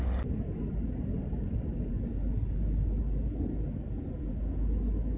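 A steady low outdoor rumble with no distinct events. A higher hiss drops away abruptly about half a second in.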